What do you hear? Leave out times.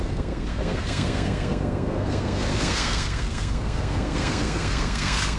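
Wind buffeting the microphone at the bow of a sailboat under way, with water rushing and splashing along the hull in repeated surges, over a low steady hum.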